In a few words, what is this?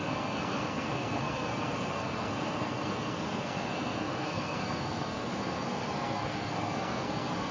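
aircraft engine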